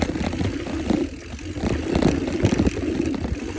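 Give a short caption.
Mountain bike descending a dirt trail: a continuous rumble of knobby tyres rolling over packed dirt, broken by frequent knocks and rattles as the bike jolts over bumps.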